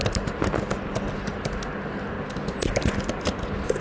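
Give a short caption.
Typing on a computer keyboard: a quick, irregular run of key clicks.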